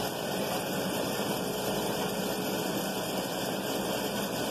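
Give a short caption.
Homemade kite-line winding machine running steadily: a small electric motor turns a belt-driven can spool, winding kite line onto it with an even mechanical hum.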